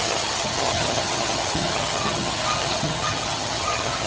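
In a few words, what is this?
falling water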